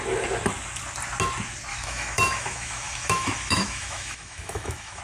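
Metal spoon stirring a thin sauce in a ceramic bowl, clinking against the side of the bowl roughly once a second with short ringing tones.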